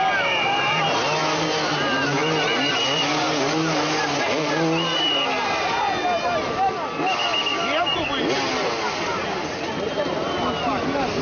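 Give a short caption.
Several motoball motorcycles' engines idling and blipping, with many pitches overlapping and rising and falling as riders rev and ease off.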